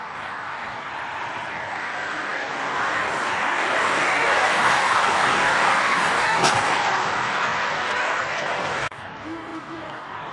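A car passing along the street: tyre and road noise swells over several seconds, peaks in the middle and fades, then cuts off suddenly about eight and a half seconds in.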